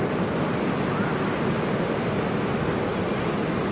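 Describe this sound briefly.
Ocean surf breaking and washing up a pebbly beach: a steady rush of waves.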